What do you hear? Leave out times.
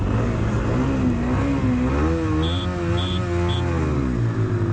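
TVS Apache RTR 160 4V single-cylinder motorcycle engine accelerating hard from a launch.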